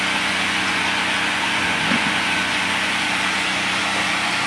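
Steady low hum of a running engine or motor over a constant background hiss, with a brief pitched sound about two seconds in.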